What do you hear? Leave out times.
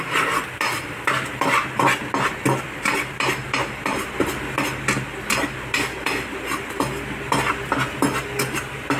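Steel spoon stirring and scraping chopped garlic and green chillies frying in oil in a metal pan: quick rhythmic clinks against the pan over a sizzle.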